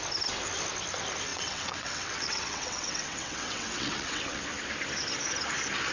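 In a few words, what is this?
insects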